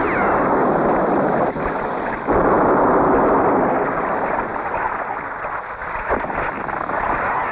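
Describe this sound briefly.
Film battle sound of continuous gunfire and explosions, loud and dense, coming in swells with sharp cracks scattered through it. Several falling whistles run over the din.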